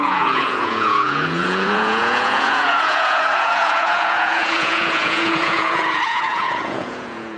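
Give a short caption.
BMW 3 Series drift cars sliding with engines revving up and down hard and tyres squealing, several engine notes rising and falling over one another.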